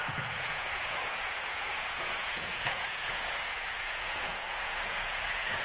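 Several 1/8-scale off-road RC buggies racing on a dirt track: a steady, high-pitched din of motors and tyres, with a single knock about two and a half seconds in.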